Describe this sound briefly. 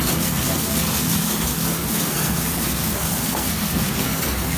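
Water spraying steadily from a handheld shower head onto a beagle puppy and a tiled floor: a continuous rushing splash.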